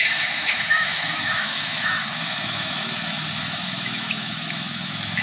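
Small dried prawns dropped onto a hot iron pan. They start sizzling at once with a loud hiss that carries on steadily and eases a little.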